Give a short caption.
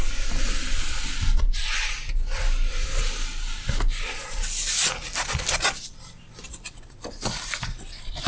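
Paper rustling and crinkling as a sheet of grid paper is folded and creased by hand into a paper airplane.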